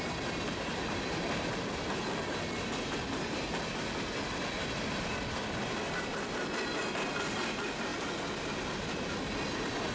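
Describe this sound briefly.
Empty coal hopper cars of a freight train rolling by in a steady, continuous rumble of wheels on rail, with clickety-clack over the rail joints.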